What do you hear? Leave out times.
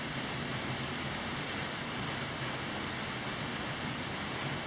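The Berglistüber waterfall plunging into its pool close by.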